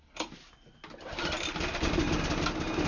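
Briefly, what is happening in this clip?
Briggs & Stratton engine on a Mountfield SP470 rotary lawnmower starting.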